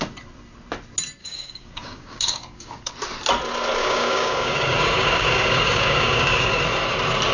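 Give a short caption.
Milling machine end mill cutting heat-treated 4140 steel on a rotary table, a steady cutting noise.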